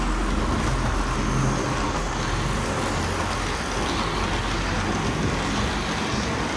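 Model train of tank wagons rolling past behind a model BLS Re 465 electric locomotive: a steady rolling noise of small wheels on the layout track, with a low hum.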